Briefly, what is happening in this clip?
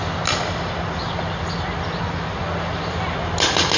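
Paintball markers firing.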